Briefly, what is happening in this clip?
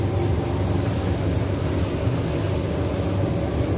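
Gravity-feed spray gun hissing as it sprays black paint onto a car bumper, over the steady drone of the paint booth's ventilation.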